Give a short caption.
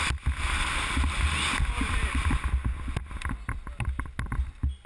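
Downhill mountain bike descending a rough forest trail, heard from a helmet camera: a dense run of knocks and clatters from the bike's chain, suspension and tyres hitting roots and rocks, over a low rumble.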